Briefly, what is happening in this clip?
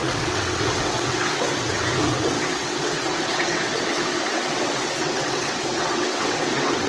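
Water running and swirling steadily in a pedicure spa basin.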